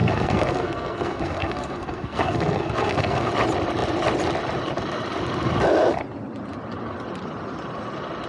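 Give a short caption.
RC car driving over pavement, heard from a camera mounted on the car: a motor whine that rises and falls under surging tyre, gravel and wind rush.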